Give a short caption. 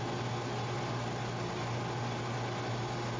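Walk-in cooler condensing unit running, compressor and condenser fan, while it is being charged with R407F refrigerant: a loud, steady mechanical hum.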